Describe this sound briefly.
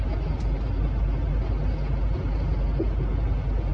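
Steady low rumble inside a stationary car's cabin.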